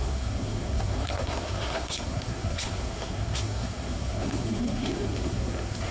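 Kittens nursing at their mother: soft, scattered small clicks and smacks of suckling over a low, steady rumble, with a faint rising peep near the end.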